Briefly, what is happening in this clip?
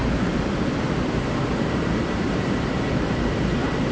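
Long Island Rail Road M3 electric multiple-unit train standing at the platform with its doors open, its onboard equipment running with a steady, loud drone.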